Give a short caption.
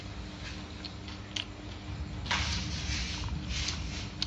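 Chewing a mouthful of food close to the microphone, with wet mouth sounds and crisp crunching bites at irregular intervals.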